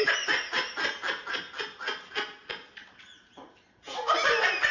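A person laughing hard in rapid, repeated pulses that fade out about two and a half seconds in; after a brief pause a loud burst of voice starts again.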